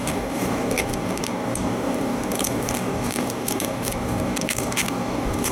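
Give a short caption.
Small 3D-printed plastic parts handled and fitted together: irregular sharp clicks and taps.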